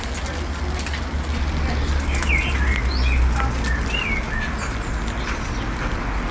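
A bird chirping several short, curving calls in the middle, over light rain dripping in scattered ticks and a steady low rumble.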